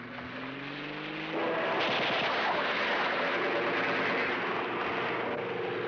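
A car engine revving, its pitch climbing. About one and a half seconds in, a biplane's propeller engine drone joins and the whole sound gets louder.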